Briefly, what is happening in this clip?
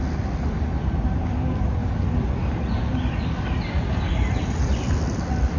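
Steady low rumble of wind on a handheld phone's microphone outdoors.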